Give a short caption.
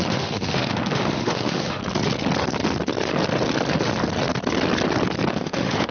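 Wind rushing and buffeting over the microphone of a moving vehicle, a steady loud rush with constant small flutters and no clear engine tone.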